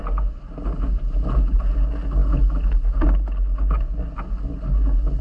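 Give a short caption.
Water rushing past and slapping against the hulls of a Nacra 17 catamaran sailing fast under spinnaker, with irregular splashes and a heavy, low wind rumble on the microphone.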